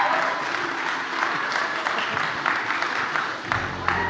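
Congregation applauding: many hands clapping in an even patter that slowly tapers off.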